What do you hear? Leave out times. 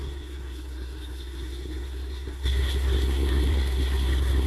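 Borewell drilling rig running steadily with a constant low engine hum as it drills.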